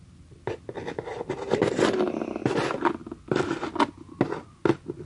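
Small plastic toy figures being handled and moved across a cardboard box top, making a run of light taps and scraping rustles that start about half a second in and stop near the end.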